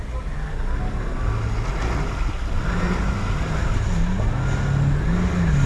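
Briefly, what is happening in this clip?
Jet ski engine running under way.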